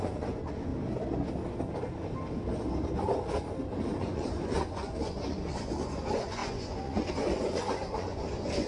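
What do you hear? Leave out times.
Metre gauge passenger train running, heard from a coach window: a steady rumble of wheels on the track with repeated clicks and clacks at the rail joints.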